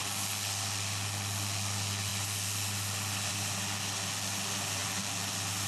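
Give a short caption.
CASA C-212 Aviocar's twin Garrett TPE331 turboprops running as it taxis.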